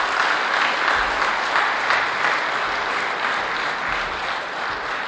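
Audience applauding, a steady clapping that begins to die away near the end.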